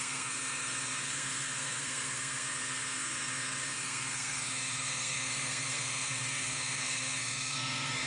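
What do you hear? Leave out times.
A loud, steady whir of a small electric motor with a rushing airy hiss.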